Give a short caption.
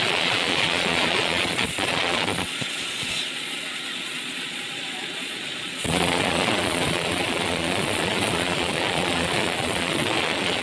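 Large sawmill band saw ripping a log lengthwise.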